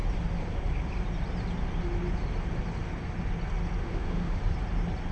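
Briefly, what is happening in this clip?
Steady outdoor background noise, mostly a low rumble, with a few faint high chirps.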